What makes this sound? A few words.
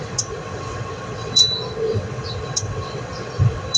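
induction cooktop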